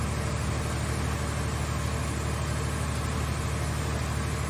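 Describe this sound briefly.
Portable car scrap baler's hydraulic power unit running steadily with a low hum and hiss.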